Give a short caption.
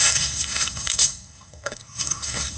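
Dry sticks snapping by hand.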